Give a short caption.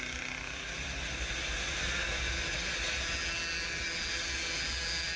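Two-stroke moped engine buzzing steadily at riding speed, its pitch wavering a little with the throttle, with wind rumble on the onboard microphone.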